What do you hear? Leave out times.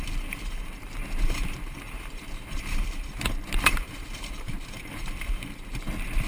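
Giant Glory downhill mountain bike riding fast over a rocky dirt trail: tyres crunching on loose stones and the bike rattling, under wind rumble on the microphone.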